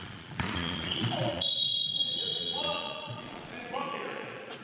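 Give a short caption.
Basketball game sounds echoing in a gym: the ball bouncing on the hardwood court, sneakers squeaking, and players' indistinct shouts and calls.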